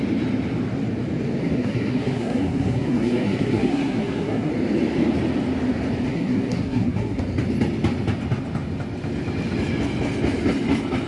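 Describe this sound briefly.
Freight wagons of a long mixed freight train rolling past.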